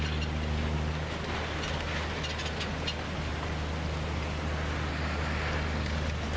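Loud, steady roar of a tsunami flood rushing through a town, with a deep low rumble underneath and a few sharp cracks of debris about one and a half to two and a half seconds in.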